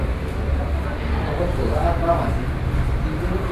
Outside the library, Binaural recordings, Zoom H4n+ Soundman OKM II ( SoundMap2014016 -18)